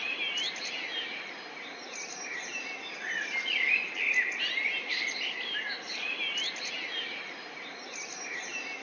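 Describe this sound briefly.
A chorus of songbirds chirping and trilling over a faint steady background hiss.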